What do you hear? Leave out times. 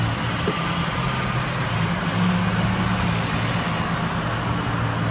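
UPS delivery truck's engine idling, a steady low hum under street traffic noise.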